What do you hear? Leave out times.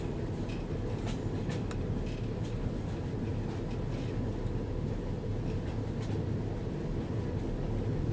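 Diesel locomotive under way, heard from inside its cab: a steady low engine rumble mixed with wheel-on-rail noise, with occasional faint ticks and rattles.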